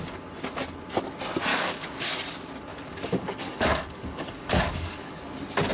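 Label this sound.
ice auger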